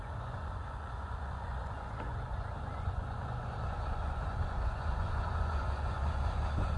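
Engines of stopped road vehicles idling, a steady low rumble.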